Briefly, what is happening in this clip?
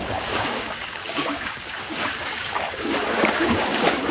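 Shallow pond water sloshing and splashing in uneven surges as a person in waders wades through it, dragging a cast net.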